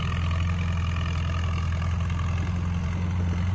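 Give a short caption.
Komatsu D20A bulldozer's diesel engine running steadily and loud.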